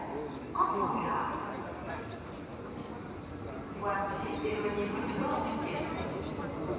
Soundscapes > Urban
Recorded on an iPhone SE.